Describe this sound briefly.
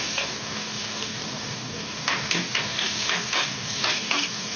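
Rice noodles frying with a steady sizzle in a large hot wok. A metal spatula scrapes and knocks against the pan in clusters as the noodles are tossed.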